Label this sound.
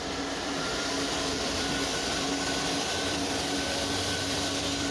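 diesel locomotive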